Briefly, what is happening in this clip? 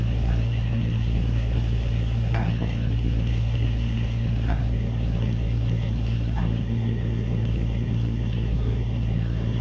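Drain-jetting machine's engine and high-pressure pump running at a steady drone while the jetting hose works in a blocked sewer line.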